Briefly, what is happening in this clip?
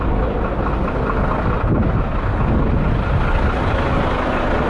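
Heavy truck's diesel engine running steadily.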